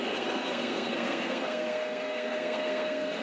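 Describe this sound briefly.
O gauge model steam train running on its track with a steady rolling noise.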